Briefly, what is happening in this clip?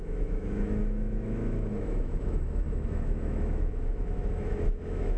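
Vehicle engine running with steady road rumble, heard from inside the cab through a dashcam microphone.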